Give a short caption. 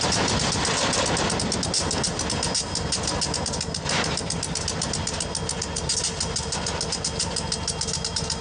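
Two EMD SD70M diesel-electric locomotives, 16-cylinder two-stroke engines, run close by as a freight train creeps slowly and comes to a stop.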